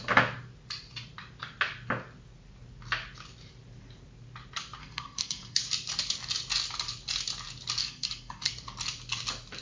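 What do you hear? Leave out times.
Precision screwdriver driving small M2 screws into a plastic housing: two spells of fast, fine clicking and scraping. A few single knocks from the parts being handled fall between them.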